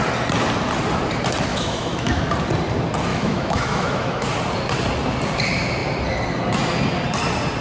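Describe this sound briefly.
Badminton rackets hitting a shuttlecock during a rally.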